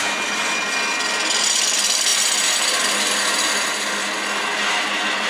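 Empty intermodal well cars rolling past close by: a steady grinding of steel wheels on rail with a high, ringing squeal that brightens about one and a half seconds in.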